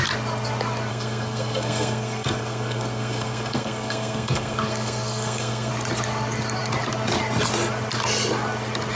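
Scattered light clicks and taps at an irregular pace, the loudest less than half a second in, over a steady low hum.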